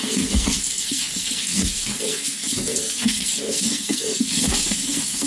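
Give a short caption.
Scattered knocks and clicks.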